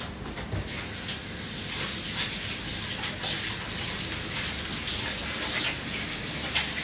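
Kitchen tap running while hands are washed under it: a steady rush of water that starts about half a second in, after a couple of light knocks.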